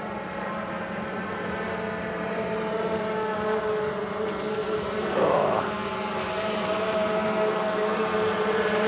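Camera drone hovering overhead: a steady, many-toned propeller hum that grows slowly louder, with a brief rustle about five and a half seconds in.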